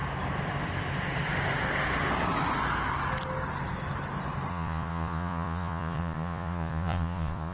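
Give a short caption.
Passenger train cars rolling across a railroad overpass.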